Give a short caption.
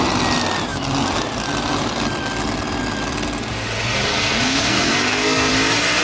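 Modified pulling tractor engines running at full power under load during a pull.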